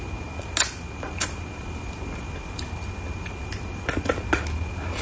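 Scattered sharp clicks and ticks of chopsticks and a plastic-gloved hand working over a platter of spicy braised carp, with a quick cluster of clicks near the end. A faint steady high whine runs underneath.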